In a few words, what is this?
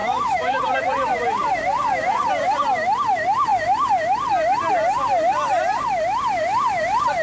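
siren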